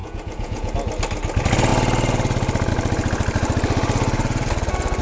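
Royal Enfield Desert Storm's single-cylinder engine running with an even, rapid beat, the throttle opening about one and a half seconds in as the bike pulls away, easing slightly near the end.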